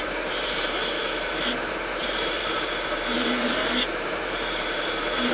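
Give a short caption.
Lathe gouge cutting a spinning cylinder of epoxy-soaked craft paper (paper micarta): a steady rough scraping hiss as long ribbons of shavings peel off, with a few short breaks when the tool eases off the cut.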